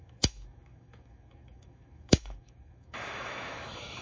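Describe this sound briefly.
Light ticks and scraping of soldering work.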